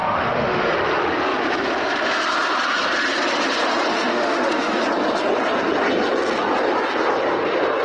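Jet engines of aerobatic display jets flying overhead: a loud, steady rush of noise throughout.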